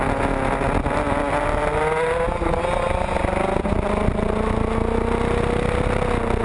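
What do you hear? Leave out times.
Onboard sound of an IAME 125cc two-stroke racing kart engine at full race pace, its pitch climbing steadily along each straight and falling off sharply into each corner, over and over.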